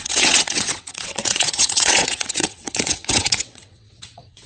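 Trading card pack wrapper being torn open and crinkled by hand, a dense run of crackles that stops about three and a half seconds in.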